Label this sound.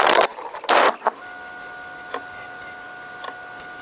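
sander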